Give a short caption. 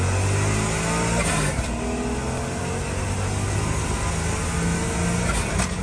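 Car engine running and revving, its pitch rising and falling with the throttle.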